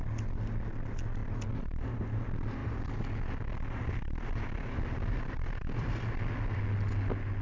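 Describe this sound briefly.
A GTI car's engine and road noise heard from inside the cabin at highway speed: a steady low drone under a road-noise hiss, with scattered clicks and rattles.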